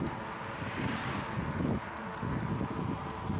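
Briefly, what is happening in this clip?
Wind buffeting the microphone in uneven gusts, over the steady hum of a motor vehicle's engine running at low road speed.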